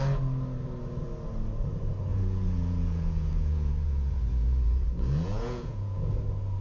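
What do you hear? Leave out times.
Hyundai HB20 1.0 three-cylinder engine heard from inside the cabin, its exhaust cutout valve open, pulling through the gears. The pitch climbs and falls again and again as the driver accelerates, shifts and lifts off.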